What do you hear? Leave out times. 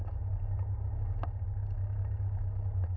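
Wind buffeting the microphone of a handlebar-mounted GoPro on a moving bicycle, a steady low rumble, with tyre noise on the trail and bridge deck and scattered sharp clicks and light clatter.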